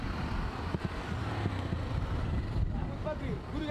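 Street traffic noise: a motor vehicle engine running with a steady low hum, with voices in the background near the end.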